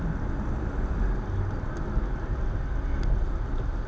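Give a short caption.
A car driving, heard from inside the cabin: a steady low rumble of road and engine noise, with the engine's hum shifting in pitch now and then.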